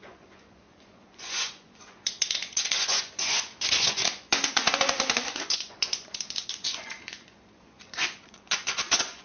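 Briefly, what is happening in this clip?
High-temperature Teflon tape being pulled off its roll and wrapped round a cast, a crackling, rapid ticking rip in several long pulls with short pauses between them.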